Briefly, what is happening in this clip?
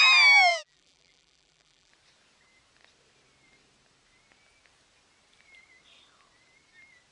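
Newborn Yorkshire terrier puppy crying.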